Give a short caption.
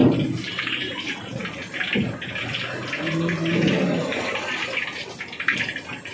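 Battered chicken pakoras deep-frying in a wok of hot oil: a steady sizzling hiss full of small crackles.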